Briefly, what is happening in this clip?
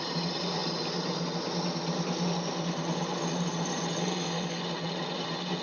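Metal lathe running steadily while a tool cuts A-type V-belt grooves into a steel pulley: a constant machine hum with the noise of the cut.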